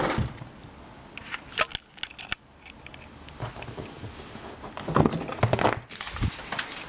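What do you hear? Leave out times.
Irregular rustling, scraping and knocks from a hand and a handheld camera brushing against a fabric armchair.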